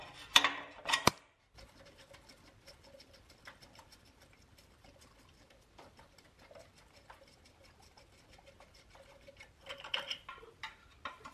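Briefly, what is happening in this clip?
Steel wrench clinking and scraping on the rusty bolts and sheet-metal frame of an old vegetable slicer as its motor mount is unbolted. The sounds come in irregular bursts separated by quieter stretches.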